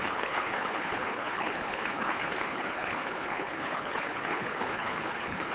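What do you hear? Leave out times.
Standing ovation from a chamber of senators.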